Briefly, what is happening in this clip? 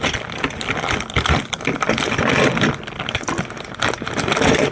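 Clear plastic packaging crinkling and crackling as it is handled and pulled off a toy train, in irregular rustles with sharper snaps now and then.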